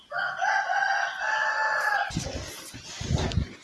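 A rooster crowing once, a single call of about two seconds. A few low thumps follow in the second half.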